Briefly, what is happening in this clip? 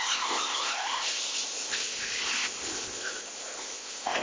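An electric spin scrubber runs steadily, its rotating brush head scrubbing a wet, foamy tile floor.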